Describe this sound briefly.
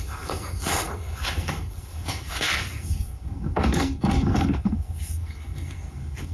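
Light, scattered clicks and knocks of small metal carburetor parts being handled and set down in a plastic drain pan of gasoline.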